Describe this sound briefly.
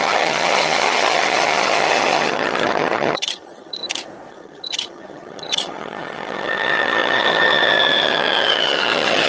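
High-speed trains passing at speed.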